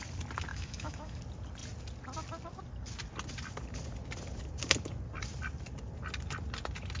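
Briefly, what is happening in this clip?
Backyard hens clucking softly a few times while pecking at water hyacinth in a plastic tub, over a steady low rumble with scattered small clicks.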